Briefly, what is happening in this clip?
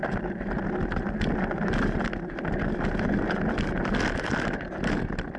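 Mountain bike riding over a dirt singletrack: a steady rumble of tyres and wind on the microphone, with constant small rattles and clicks from bumps in the trail.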